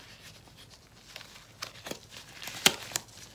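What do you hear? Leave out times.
Thin rubber gloves being pulled and worked over gloved hands: crinkling and rubbing, with a few sharp snaps.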